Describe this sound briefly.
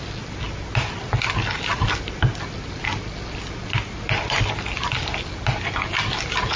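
Metal spoon stirring sour cream and ground mustard in a small ceramic bowl, tapping and scraping against the bowl in irregular clicks.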